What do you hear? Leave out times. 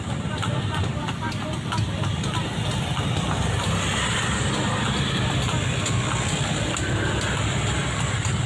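Ride in a horse-drawn cart through street traffic: a steady background of motorcycle and car engines, with many small clicks and knocks from the moving cart and the horse's hooves, and voices now and then.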